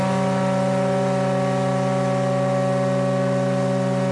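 The real RMS Titanic's ship whistle sounding one long, steady blast of a deep chord of several notes, cutting off near the end with a short fading tail.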